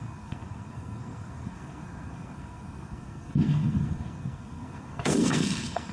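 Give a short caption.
Three rifle shots from a DPMS AR-15 in .223.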